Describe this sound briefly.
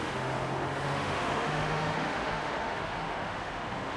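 City street traffic: a steady rush of passing cars.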